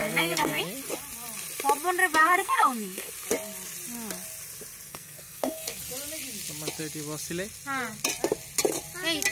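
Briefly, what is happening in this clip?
Sliced onions sizzling as they fry in oil in a metal pot, stirred with a metal spatula that scrapes and clicks sharply against the pot a few times.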